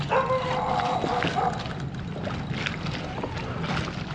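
Water sloshing against a kayak hull, with scattered light clicks and knocks. Near the start, a brief steady tone of unknown source holds for about a second and a half.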